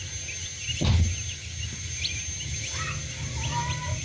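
Domestic chicks peeping: many short, high cheeps scattered throughout. A single sharp thump about a second in is the loudest sound.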